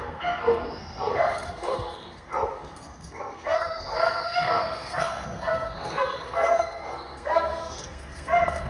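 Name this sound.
dog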